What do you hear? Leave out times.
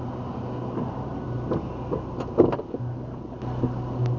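Steady low rumble heard from a stationary dashcam, broken by scattered sharp knocks and taps. A car drives past on the road.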